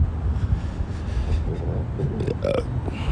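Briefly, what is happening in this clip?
Wind rumbling on a handheld microphone outdoors.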